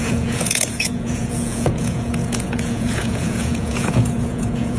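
A metal scraper blade prying a brittle bowl mold off a set plaster cast: scattered small cracks, scrapes and clicks as the mold splits away, over a steady low hum.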